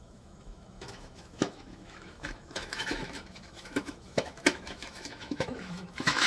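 Pot of water on an electric stovetop coming back to the boil: scattered ticks and pops of bubbling water that grow denser, rising to a louder hissing bubble near the end.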